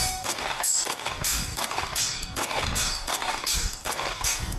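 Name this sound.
gunshot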